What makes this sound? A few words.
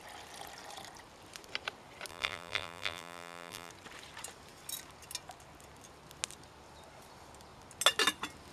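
pouring water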